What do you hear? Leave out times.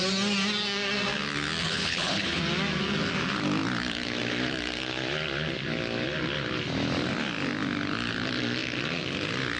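Motocross bikes' engines revving up and down as riders pass one after another, several bikes heard at once, near and further round the track.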